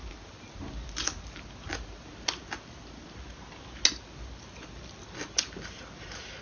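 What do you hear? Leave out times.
Close-up mouth sounds of a person eating rice and pork curry by hand: chewing and smacking with scattered crunchy bites.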